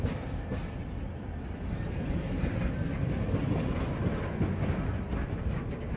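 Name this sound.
freight train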